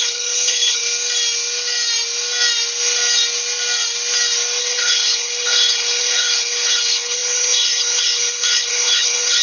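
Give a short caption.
Handheld rotary tool running at high speed with a steady whine, its carving bit grinding into soft wood with a gritty rasp that rises and falls as it is worked.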